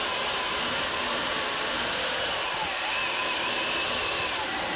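Cordless drill running steadily in reverse with a screw-extractor bit, boring into a stripped Torx bolt; a continuous motor whine with grinding, its pitch wavering slightly under load.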